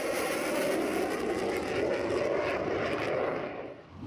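F-16 fighter jet in afterburner, a loud steady rush of jet-engine noise that fades away near the end.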